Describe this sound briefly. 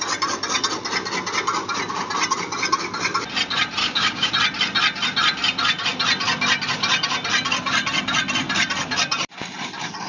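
Dhiraj electric chaff cutter chopping dry maize stalks.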